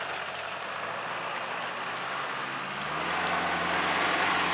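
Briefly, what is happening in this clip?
A 4x4 off-road vehicle's engine running as it drives through a shallow stream.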